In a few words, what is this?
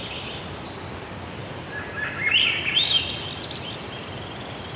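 bird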